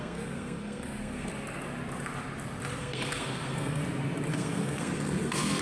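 Table tennis ball being hit back and forth in a rally: a few sharp, separate clicks of the ball off the paddles and the table, over a steady low hum in the hall.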